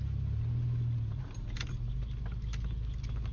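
Truck engine running under a bit of throttle while driving over rough ground, its note dropping about one and a half seconds in. Scattered rattles and jangling clicks sound throughout.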